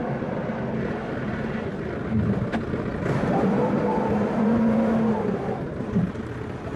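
Massey Ferguson 240 tractor's three-cylinder diesel engine running under load as it drives over and packs down chopped maize silage, its pitch rising and falling. A single sharp click about two and a half seconds in.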